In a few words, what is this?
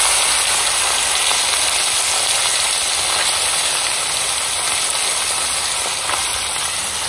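frying food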